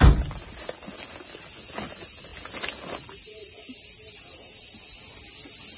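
Steady high-pitched chorus of cicadas droning without a break. A single dull thump sounds under half a second in.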